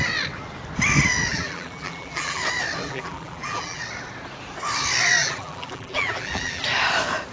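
Birds calling in a series of short, harsh calls, about one a second.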